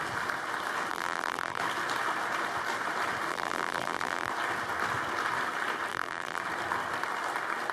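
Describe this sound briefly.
Audience applauding.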